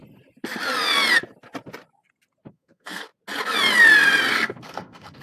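Daewoo 3.6 V cordless lithium screwdriver running in two short bursts of about a second each, the first just under half a second in and the second about three seconds in. Its whine falls in pitch during each run.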